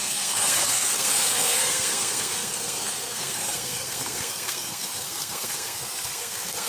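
Pork steaks sizzling hard in a frying pan as brandy is flambéed over them, the flames and spitting fat making a loud, steady hiss. The hiss is loudest about half a second in, eases a little, then cuts off abruptly near the end.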